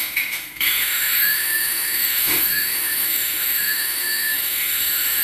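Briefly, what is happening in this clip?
Toy RC helicopter's small electric motors and twin stacked rotors whining at a high pitch.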